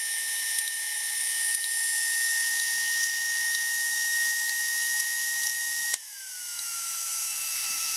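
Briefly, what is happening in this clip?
Small live-steam model turbine running with a high-pitched whine over a steam hiss, with fine rapid ticking throughout.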